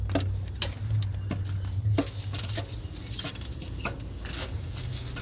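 Scattered light knocks and clicks as the unbolted alternator and nearby parts are handled and shifted in the engine bay, over a steady low hum.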